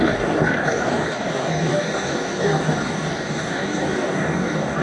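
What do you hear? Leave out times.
Scuba regulator breathing heard underwater.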